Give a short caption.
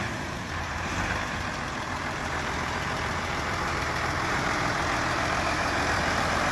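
2006 Valtra T140 tractor's diesel engine running while the tractor is driven.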